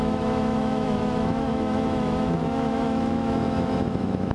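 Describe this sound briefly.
DJI Phantom 2 quadcopter's electric motors and propellers buzzing steadily in flight, heard from the camera on board.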